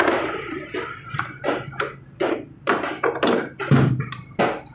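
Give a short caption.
A scattered series of sharp clicks, taps and knocks at uneven intervals, a few louder than the rest, with quiet gaps between.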